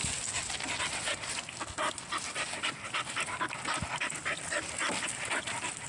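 Puppies panting while they paw and splash in shallow water in a plastic kiddie pool, with many short, irregular splashes and crackles.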